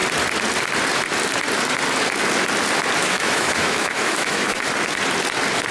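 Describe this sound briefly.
Theatre audience applauding, dense and steady, with an even pulse of louder claps running through it.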